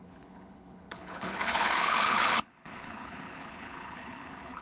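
Electric jigsaw cutting wood. The motor spins up with a rising whine about a second in and runs loud, breaks off abruptly, then runs on more quietly with a steady high whine that falls away near the end.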